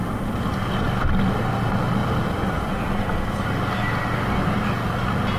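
Motorcycle engine running steadily while riding, a low even hum under road and wind noise, with one brief thump about a second in.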